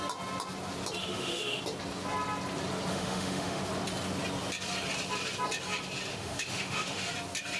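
Chicken pieces, green chillies and capsicum sizzling in hot oil in a metal kadai while a long metal ladle stirs and scrapes them, with sharp clinks of the ladle against the pan, over a steady low hum.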